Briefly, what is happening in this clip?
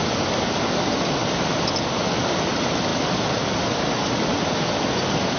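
Small stream cascading over rock slabs: a steady rush of water without a break.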